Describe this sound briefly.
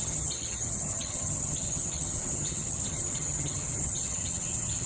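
A steady, high-pitched drone from a chorus of insects in the woods.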